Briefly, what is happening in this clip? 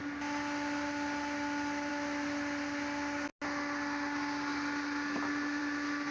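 A motor winds up to speed and runs with a loud, steady whine.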